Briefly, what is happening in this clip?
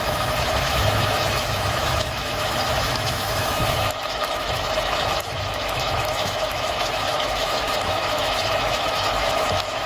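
Chopped onion and squash cooking in a stainless-steel saucepan, giving a steady sizzle with fine crackling.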